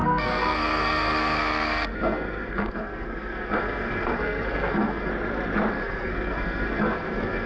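An electric alarm buzzer sounds for about a second and a half as a red warning lamp lights, then cuts off. A steady hum with soft thuds about every three-quarters of a second follows.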